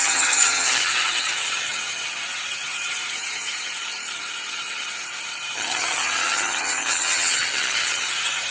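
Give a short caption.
Small backpack-mounted engine of a mini rice harvester, driving its cutter head through a flexible shaft. It runs continuously.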